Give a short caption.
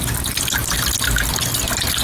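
Water trickling and dripping steadily, over a low rumble.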